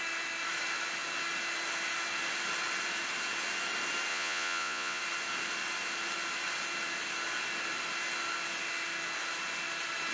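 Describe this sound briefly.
Radio-controlled model aircraft's motor and propeller running steadily in flight, heard from a camera mounted on the aircraft, a steady whine of several tones over rushing wind noise.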